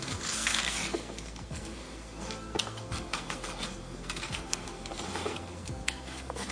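Vegetable peeler shaving the skin off a raw sweet potato: repeated short rasping scrapes of the blade along the tuber, with light clicks and knocks of the peeler and potato. The strongest scrape comes about half a second to a second in.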